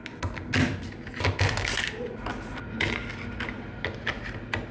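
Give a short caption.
Tiny 5 mm neodymium magnetic balls clicking and clacking as they snap together and are pressed into rows by hand, in quick irregular clicks.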